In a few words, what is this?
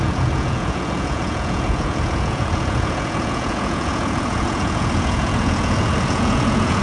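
excavator engine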